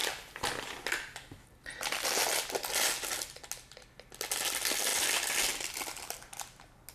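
A clear plastic bag of chocolates crinkling as it is picked up and handled, in two spells of rustling, with a few light knocks in the first second.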